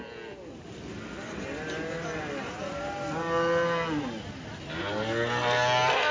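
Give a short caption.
Cattle mooing repeatedly.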